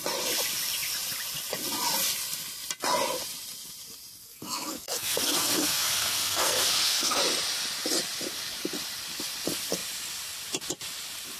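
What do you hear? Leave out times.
Metal ladle stirring and scraping pieces of goat skin frying in masala in an aluminium kadai, over a steady sizzle.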